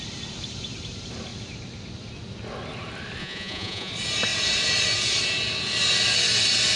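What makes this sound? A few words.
concrete saw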